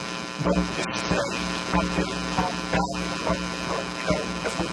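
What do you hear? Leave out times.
Steady electrical mains hum with a buzzing edge, broken by irregular clicks and crackles.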